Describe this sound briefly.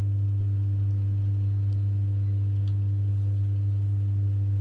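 Steady low electrical hum with fainter higher overtones, unchanging throughout.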